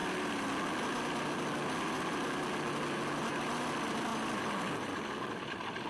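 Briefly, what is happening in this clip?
Sense Hobby ESS-One engine sound module playing a simulated turbo V8 through its speaker, the engine note rising and falling again and again with the RC car's throttle over a steady hiss.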